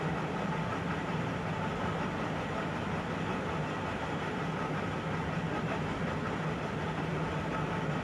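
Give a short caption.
Steady background hum and hiss of a running machine, unchanging throughout.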